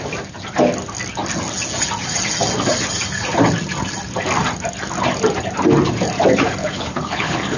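Water lapping and splashing against a boat hull, an irregular watery wash.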